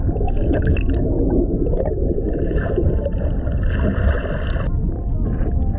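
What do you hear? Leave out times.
Water heard from below the surface.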